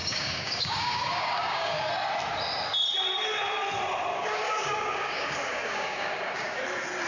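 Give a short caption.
Basketball bouncing on a hardwood gym floor during play, with players' and coaches' voices calling out, all echoing in a large sports hall.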